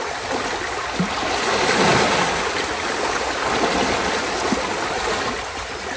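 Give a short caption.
Water rushing through a breach in a beaver dam as the pond drains, a steady rush with irregular louder swells and splashes as the gap is raked clear.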